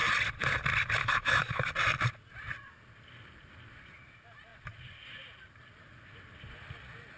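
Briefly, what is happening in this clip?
Handling noise from a body-worn action camera as its wearer climbs about on a steel truss bridge: irregular rustling, scraping and knocks.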